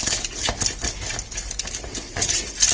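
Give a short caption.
Half a lemon pressed and twisted by hand on a plastic manual citrus reamer.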